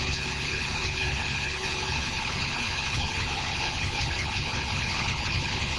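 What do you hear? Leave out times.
Sawmill band saw running steadily, with a low rumble and a steady high tone.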